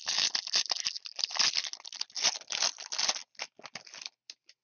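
Foil wrapper of a Bowman Draft trading card pack crinkling as it is torn open and crumpled by hand for about three and a half seconds, followed by a few light ticks.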